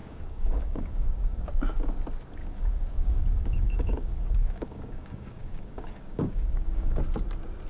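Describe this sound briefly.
Handling noise aboard a kayak as a small fish is reeled in, swung aboard and unhooked: knocks and clicks of rod, reel and fish against the hull over a low rumble.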